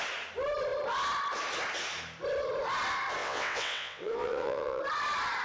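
A class of young children shouting together in unison, a run of loud, drawn-out group calls one after another, each lasting a second or two.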